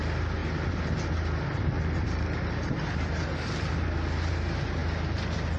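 Steady low drone of a kaiki's inboard engine heard from on board, under wind and the wash of a choppy sea.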